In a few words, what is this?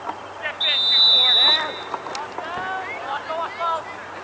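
whistle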